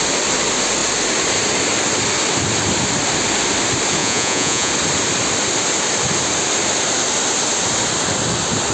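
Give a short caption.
Waterfall rushing.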